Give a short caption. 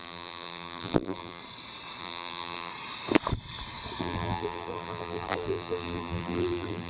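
Underwater recording: a steady muffled water hiss with scattered sharp clicks and knocks, some from handling of the camera.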